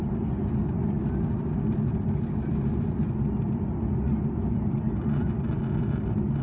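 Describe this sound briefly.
Steady low drone of cabin noise inside a KC-30A (Airbus A330 MRTT) tanker in flight: engine and airflow noise.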